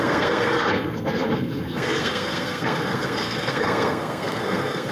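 Demolition excavator breaking up a concrete tower: a continuous crunching and crackling of concrete and falling rubble over the machine's running engine, with a sharper knock about three seconds in.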